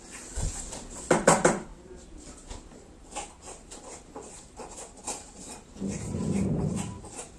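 Small knife scraping out the flesh of a zucchini as it is cored: a run of short, quick scrapes and clicks, with one louder scrape about one and a half seconds in.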